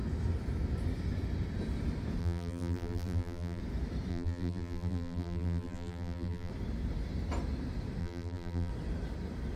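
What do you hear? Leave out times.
Freight train of gondola cars rolling past: a steady rumble of steel wheels on the rails, with an occasional sharp click.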